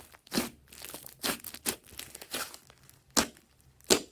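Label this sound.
slime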